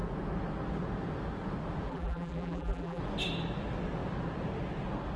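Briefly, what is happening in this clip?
Steady, loud rumble of a car driving through a road tunnel, heard from inside the car.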